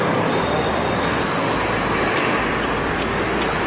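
Steady urban street background with road traffic noise: an even hum of passing vehicles with no single distinct event.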